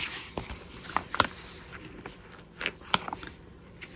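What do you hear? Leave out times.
Thin clear plastic sheet crinkling and rubbing against a paper journal page as it is pressed down with ink on it and peeled away, in short rustles and scrapes with quiet gaps between.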